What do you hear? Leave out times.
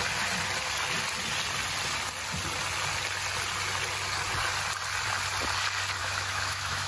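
Whole red snappers frying in a pan of hot oil, with a steady sizzle. A steady low hum runs underneath.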